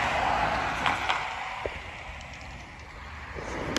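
A small SUV (a Jeep Patriot) driving past on the street, its tyre and engine noise fading away over the first two seconds and leaving a low, quiet street background.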